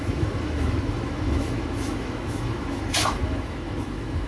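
A low steady hum with one sharp click or knock about three seconds in and a few faint ticks.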